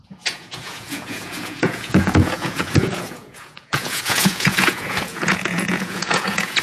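Knocks, taps and paper rustling as a book and papers are handled at a wooden pulpit, with louder rustling starting suddenly about four seconds in.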